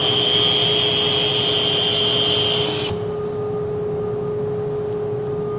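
Cordless drill driving a StripMeister Original wire stripper, its motor giving a steady high whine as 12 AWG cable is pulled through and stripped. The whine cuts off about three seconds in, leaving a lower steady hum.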